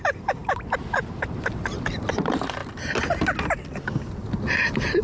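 Irregular quick clicks and knocks, four or five a second, from handling a freshly caught rockfish on the line and in gloved hands aboard a kayak. A few louder knocks come about halfway through.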